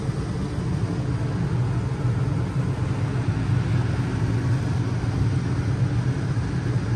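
Steady low background hum and rumble, like machinery or ventilation running. The higher part of the noise drops away suddenly about seven seconds in, leaving the low hum.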